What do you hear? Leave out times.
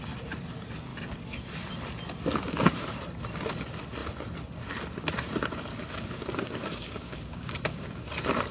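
Potato plant foliage and a fabric grow bag rustling and crinkling as they are handled by hand, with a few sharper snaps of stems, over a faint steady hum.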